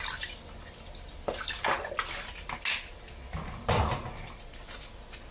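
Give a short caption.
Liquid seasoning poured from plastic bottles onto washed rice in a pot, with clicks from the bottles' caps and handling.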